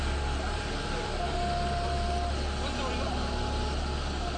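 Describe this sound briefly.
Low, steady engine rumble from idling diesel coaches, with a thin wavering tone that steps up and down above it.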